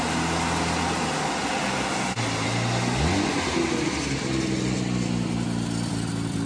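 Car engine running, then accelerating about three seconds in with a quick rise in pitch before settling on a higher, steady note, over a loud steady rushing noise.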